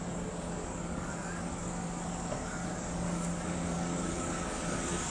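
Steady low engine drone over outdoor background noise, swelling a little about three seconds in.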